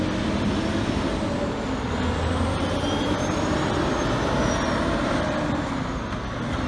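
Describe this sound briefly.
Heavy diesel dump trucks driving past, engines running with high, thin turbo whistles rising and falling above them.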